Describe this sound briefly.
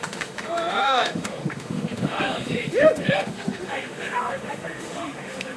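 Indistinct talk and laughter from a small group of people close by.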